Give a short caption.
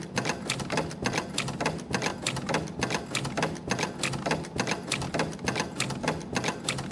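YHM EF-210 CNC extension spring machine forming German-hook extension springs from 0.5 mm wire at about 70 springs a minute. Its tooling clicks and clatters in a fast, steady rhythm over a low mechanical hum.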